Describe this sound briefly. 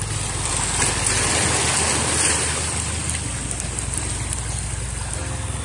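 Small waves washing onto a rocky, sandy seashore: a steady rush of surf with a low rumble underneath.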